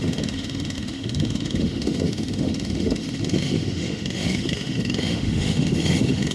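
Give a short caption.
The 50cc CRRC Pro GF50i two-stroke gasoline engine of an RC Yak-54 model aircraft, running.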